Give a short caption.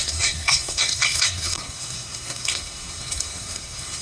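Garlic and sliced lemongrass sizzling in hot oil in a wok, with frequent sharp clicks and scrapes of a metal spatula stirring against the wok.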